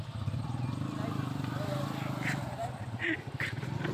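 Motorcycle engine running steadily as the bike is worked through deep mud, with a few short voices calling out over it in the second half.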